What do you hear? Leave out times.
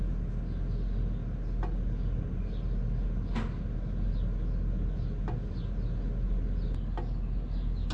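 Air conditioner outdoor unit running with a steady low rumble and faint ticks.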